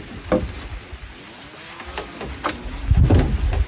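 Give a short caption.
A tool striking bamboo with sharp blows: a few scattered knocks.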